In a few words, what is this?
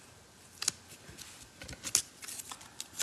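paper handling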